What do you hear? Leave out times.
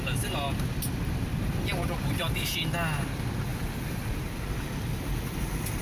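Steady low road and engine rumble inside the cabin of a moving vehicle, with a man speaking in short stretches over it.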